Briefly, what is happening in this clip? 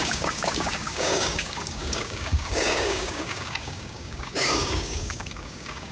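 Ice-cold water sloshing and splashing in a plastic stock-tank cold plunge as a person goes fully under and comes back up. A few short splashes come early.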